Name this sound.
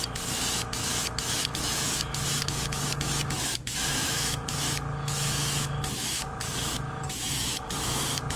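airbrush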